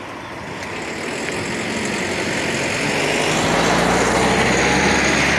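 A motor vehicle passing close by, its engine hum and road noise swelling to a peak about four and a half seconds in, then fading.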